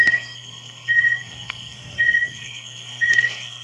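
A cricket chirping, one short chirp about once a second in a steady rhythm, over a faint low hum.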